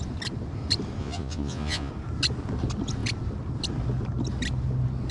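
Small birds chirping, quick short high notes several a second at irregular spacing, over a steady low rumble.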